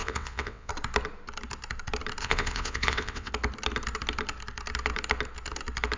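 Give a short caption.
Continuous fast typing on a custom 65% keyboard with retooled, unlubed Outemu Sky switches, a brushed brass plate in a stacked acrylic case and XDA PBT keycaps.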